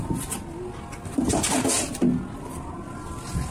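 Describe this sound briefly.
Irregular scuffs and rustles of a long-haired cat rolling and twisting on its back on a tiled floor, in short bursts several times over.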